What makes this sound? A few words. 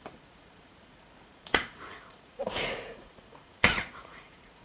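click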